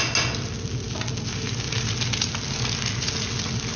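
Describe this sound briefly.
Food sizzling on a teppanyaki steel griddle, with frequent clicks and taps of metal utensils against the plate and a steady low hum underneath.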